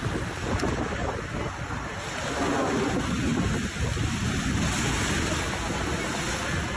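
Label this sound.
wind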